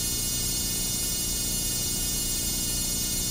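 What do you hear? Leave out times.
Steady static hiss from blank analog videotape, strongest in the high treble, with a faint low hum underneath.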